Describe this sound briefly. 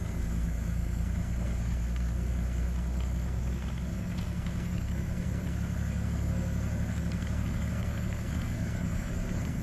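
Four-wheel drive's engine and road noise while driving slowly through town.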